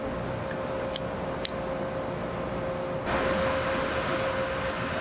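Steady fan-like room noise with a faint constant hum-tone, turning brighter and a little louder about three seconds in. Two light clicks come about a second in, as steel tool parts are handled.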